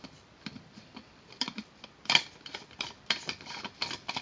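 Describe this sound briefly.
Plastic drinking bottle handled close to the microphone.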